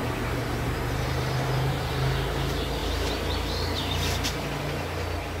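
Outdoor ambience: a steady low rumble with a few short bird chirps about three to four and a half seconds in.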